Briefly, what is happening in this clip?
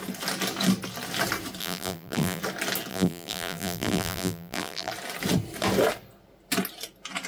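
Hands squeezing and kneading clear slime packed with small plastic straw pieces, giving a dense run of wet squelching and quick crackling clicks.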